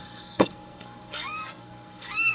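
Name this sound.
kitten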